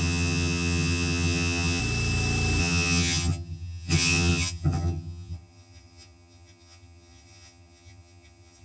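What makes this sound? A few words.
power tool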